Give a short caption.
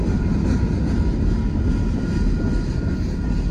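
Union Pacific manifest freight train's cars rolling past at a grade crossing.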